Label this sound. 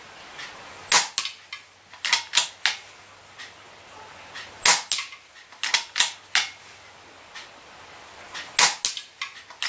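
air rifle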